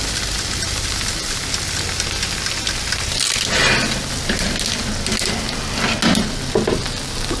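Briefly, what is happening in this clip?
Oil and butter sizzling in the baking tray of spinach rose börek fresh from a hot oven, a steady hiss over a low hum.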